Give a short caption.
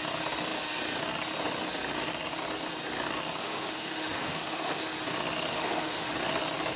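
Electric hand mixer running at speed, its twin beaters whirring through pancake batter in a bowl.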